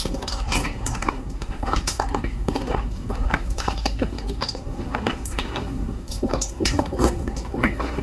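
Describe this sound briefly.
Close-miked, ASMR-style wet squelching and sucking of soft honey jelly being squeezed from a plastic bear-shaped bottle into the mouth and eaten, full of many sharp, irregular wet clicks.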